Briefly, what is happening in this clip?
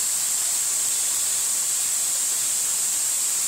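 Corded electric drill running steadily at high speed, spinning a Ford 302 exhaust valve chucked in it while wet 220-grit sandpaper is held against it to polish it. It makes a loud, even hiss with a faint steady whine.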